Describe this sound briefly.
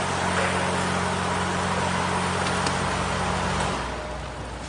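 Vibratory bowl feeders of a scoop feeding machine buzzing with a steady low hum. The hum switches on and off.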